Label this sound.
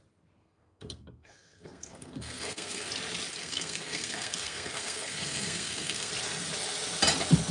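water tap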